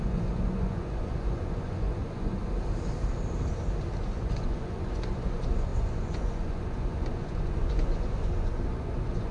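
Semi truck's diesel engine running with a steady low rumble as the truck creeps along at low speed, heard from inside the cab. There are a few faint, irregular clicks over it.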